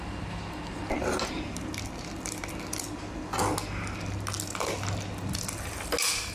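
Wooden spoon and ladle stirring thin sambar in a non-stick pan: a few short, soft scraping and sloshing strokes, the loudest near the end. Under them runs a faint low hum.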